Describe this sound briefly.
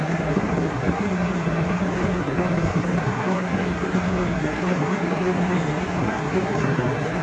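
Steady engine drone and road noise of a car driving along a highway, heard from inside the car.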